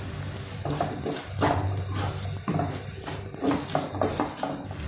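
Wooden spatula stirring sliced onions, tomatoes and herbs in a non-stick pan: irregular scraping and rustling strokes, over a faint steady low hum.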